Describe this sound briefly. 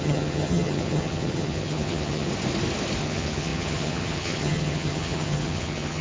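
Heavy rain falling steadily.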